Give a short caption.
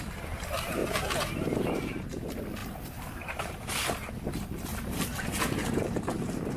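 Bicycle bumping and rattling over a rough dirt track, with a low rumble of wind on the microphone and scattered sharp knocks.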